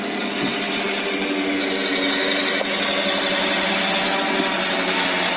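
Electric power-lift motor of a homemade bandsaw sawmill running steadily as it raises the saw head, a constant-pitched motor whine that gets slightly louder about halfway through.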